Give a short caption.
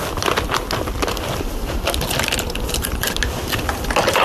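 Hands fiddling with small objects at a coffee table: irregular crinkling, crackling and soft clicks.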